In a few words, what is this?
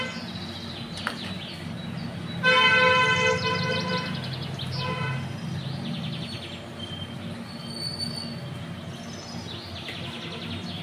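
horn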